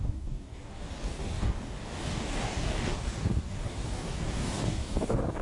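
Rough Caspian Sea surf breaking and washing over a rocky shore, with wind buffeting the microphone. A wave's hissing wash swells about two seconds in and dies away shortly before the end.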